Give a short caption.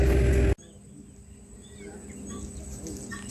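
A motor running steadily: a low rumble with a steady mid-pitched hum.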